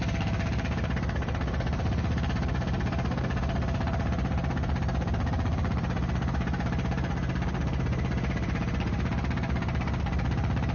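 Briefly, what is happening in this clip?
Fishing boat's engine running steadily and loudly, with a fast, even beat.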